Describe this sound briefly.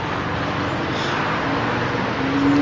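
Cars running in a parking lot: a steady wash of traffic noise.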